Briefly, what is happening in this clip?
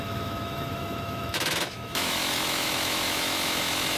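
Door-mounted minigun on a UH helicopter firing long, continuous bursts, each a fast buzzing stream of shots; there are four long bursts and one very short one. Between the bursts the helicopter's steady engine whine carries on.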